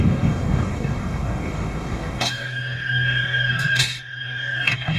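The blast of an M1 Abrams tank's main gun rumbling and dying away over about two seconds. Then comes the steady, whining hum of the running tank heard from inside the turret, with a few sharp metallic clanks.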